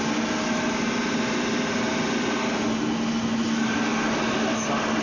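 A motor-driven machine running steadily: a constant hum over a dense hiss, with no change in speed.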